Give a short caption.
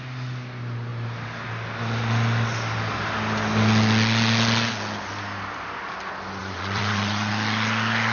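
VW Golf II's turbodiesel engine running hard through a slalom course, its note rising and falling as the driver accelerates and lifts.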